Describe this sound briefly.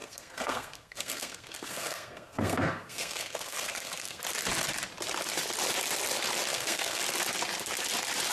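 Plastic packaging crinkling and rustling as a laptop and its wrappings are lifted out of a cardboard shipping box.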